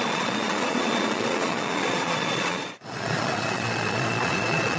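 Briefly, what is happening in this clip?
Workshop machinery running with a steady noise and a constant high whine, broken by several brief gaps.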